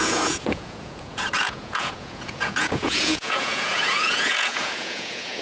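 Cordless drill driving deck screws into wooden framing boards in short bursts, with sharp knocks of the boards being handled. About four and a half seconds in, the drill motor speeds up in a rising whine and then trails off.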